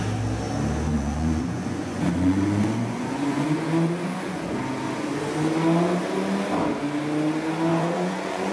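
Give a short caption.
Audi RS3 8V's 2.5 TFSI turbocharged five-cylinder engine pulling hard on a chassis dyno.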